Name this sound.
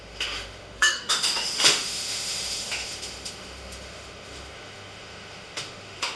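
kitchen utensils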